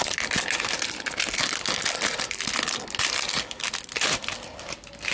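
Foil wrapper of a Topps Match Attax card pack being torn open and crinkled: a dense run of crackling with a louder crackle about four seconds in, dying down near the end.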